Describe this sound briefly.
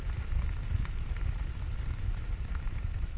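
Wind buffeting the microphone of a bicycle rider's camera on a downhill run, over the rolling rumble of tyres on a rough asphalt lane.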